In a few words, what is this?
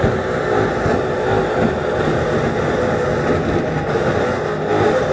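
car engine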